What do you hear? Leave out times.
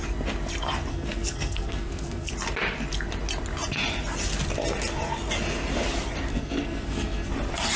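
Teeth biting and crunching frozen ice, in sharp separate crunches over a steady electrical hum.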